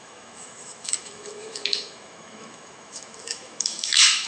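Thin plastic wrap being peeled off an 18650 battery: soft crinkling and scattered crackles, with one louder, longer crackle about three and a half seconds in.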